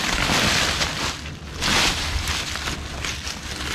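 Dry leaf litter and soil rustling and crunching as hands scrabble at the ground, in irregular bursts with the loudest about two seconds in.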